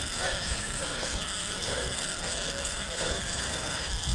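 Spinning reel's drag buzzing steadily as a hooked striped bass pulls line off against the loosened drag.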